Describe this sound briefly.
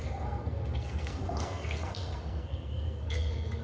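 Water gushing and dripping from a person's mouth as she regurgitates it during kunjal kriya.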